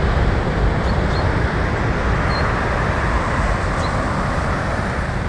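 Storm surf and gusting wind, a steady rushing noise that swells a little in the middle, with wind buffeting the microphone at the start.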